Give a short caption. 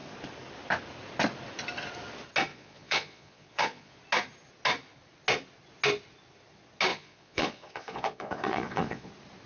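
A blade chopping bamboo poles.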